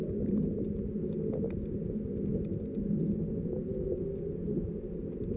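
Muffled, steady rumble of moving water heard through an action camera's waterproof housing held underwater, everything above a low pitch cut away, with a few faint ticks.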